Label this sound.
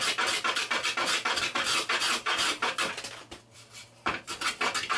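hand plane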